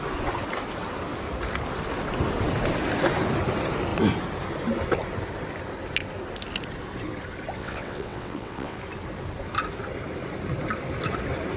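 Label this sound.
ocean waves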